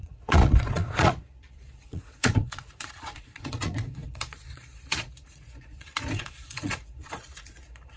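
Clear acrylic cutting plates and a metal die clacking and clicking as they are pulled from a hand-crank die-cutting machine and taken apart. Two sharp clacks come about half a second in, followed by scattered lighter taps and clicks.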